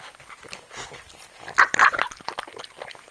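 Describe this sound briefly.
Small dogs crunching and chewing pieces of raw pear taken from a hand, in irregular short crunches and bites.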